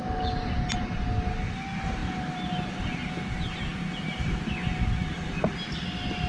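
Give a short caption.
Outdoor background: a distant engine's faint steady hum over low rumbling noise.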